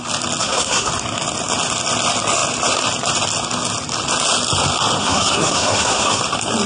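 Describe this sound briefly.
Plastic icing bag crinkling and rustling as it is handled and squeezed.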